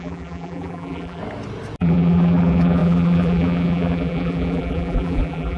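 A low, steady engine drone. It drops out suddenly about one and a half seconds in, comes back much louder and then slowly fades.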